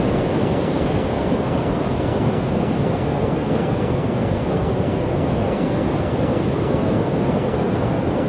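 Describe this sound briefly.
Sea surf breaking in several lines and washing up a sandy beach: a steady, unbroken roar of waves with no single breaker standing out.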